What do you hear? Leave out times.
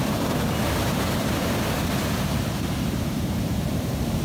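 Ocean surf breaking and washing up a sandy beach.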